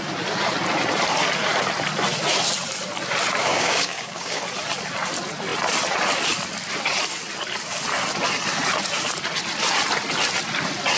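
Dry fallen leaves rustling and crackling underfoot, in irregular uneven bursts.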